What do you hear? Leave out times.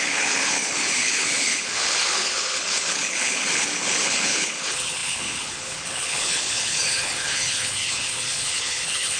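Electric angle grinder grinding steel: a harsh continuous rasp over a faint steady whine, its pitch shifting a few times as the disc is pressed into the metal.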